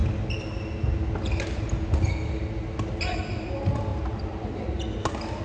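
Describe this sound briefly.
Badminton rally in a large hall: sharp racket-on-shuttlecock hits.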